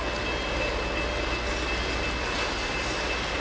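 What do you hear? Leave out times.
Three-rail O-gauge model trains running on the layout with a steady rumble and low hum, over which a model locomotive's onboard sound system gives several train-whistle signal blasts.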